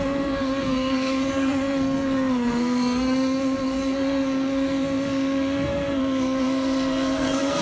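Racing speedboat engine running at a high, steady speed. Its pitch holds level apart from a brief dip about two and a half seconds in, over a rushing noise.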